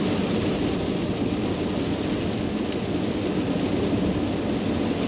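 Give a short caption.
Steady cabin noise inside a Maxus e-Deliver 7 electric van at highway speed on a wet road: tyres hissing through standing water, with rain falling on the body.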